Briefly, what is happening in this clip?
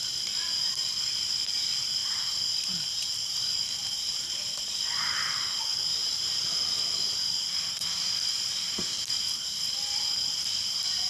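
Steady, high-pitched chorus of crickets and other insects, with scattered sharp clicks.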